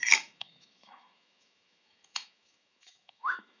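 Mostly quiet, with a few faint, sharp clicks from a Light My Fire FireKnife by Morakniv being handled as its firesteel is pulled out of the back of the handle. A brief squeak comes near the end.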